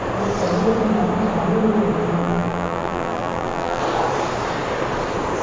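Chalk drawing circles on a blackboard, a few faint strokes, over a steady background rumble and hiss.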